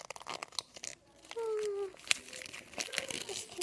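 A small printed packaging wrapper from a toy crinkling and crackling as it is handled and pulled at by hand. A short child's vocal sound comes about halfway through.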